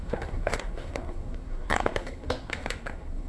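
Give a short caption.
A kitchen knife cutting through a large baked mooncake: a run of irregular crunching clicks as the blade breaks through the crust and dense filling.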